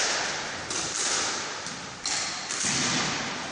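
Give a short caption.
Squash doubles rally.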